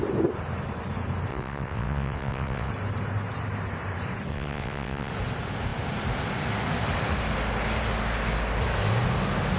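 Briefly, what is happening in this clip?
City street traffic.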